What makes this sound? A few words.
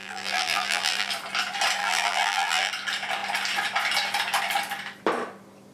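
ice in glass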